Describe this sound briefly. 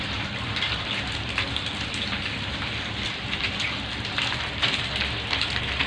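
Hundreds of land hermit crabs crawling over one another in a heap, their shells clicking and scraping together in a dense, steady crackle like rain.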